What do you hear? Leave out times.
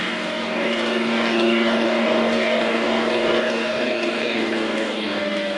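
Sound-decoder diesel engine note of a DCC model locomotive playing through its onboard speaker.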